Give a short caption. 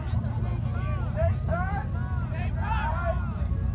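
Idling car engine under crowd chatter.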